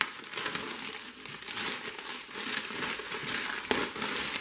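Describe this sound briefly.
Clear plastic shrink wrap crinkling and crackling as it is cut with scissors and pulled off a cardboard box, dense and irregular.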